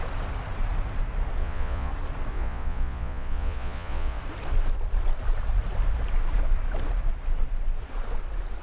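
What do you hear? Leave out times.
Small waves washing up over the sand at the shoreline, rising and falling, with wind on the microphone adding a steady low rumble.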